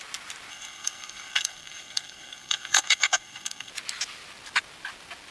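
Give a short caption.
Small clicks and taps of a screwdriver and hands working the plastic case of a Dell 4350 projector during reassembly. A few sharper knocks stand out.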